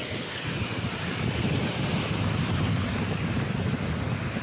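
Wind buffeting the phone's microphone in uneven gusts, with the hiss of a car's tyres through standing floodwater at the start, fading away.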